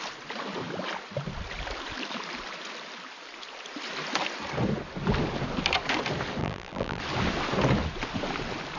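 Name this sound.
river water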